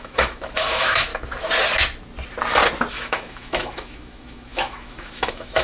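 Sliding paper trimmer cutting cardstock: the blade head is drawn along its rail with a rasping cut of about a second. Sharp clicks and knocks from the trimmer rail and paper are spread through the rest.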